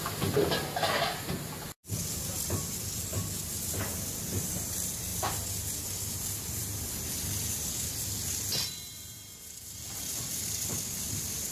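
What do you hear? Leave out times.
Lamb chunks sizzling in a karahi, with metal tongs scraping and clicking against the pan as the meat is turned.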